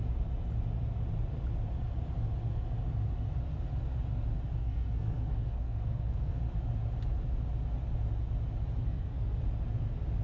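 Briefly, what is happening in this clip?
Cadillac DeVille's Northstar V8 with an aftermarket Thrush exhaust and deleted resonator, heard from inside the cabin while cruising.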